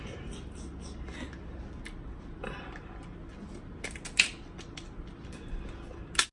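Eating and handling of shellfish: scattered small clicks and crackles, with a sharper click about four seconds in and another about six seconds in.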